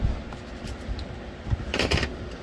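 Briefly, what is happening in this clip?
Blue painter's tape being pulled, torn and pressed onto a pistol mold.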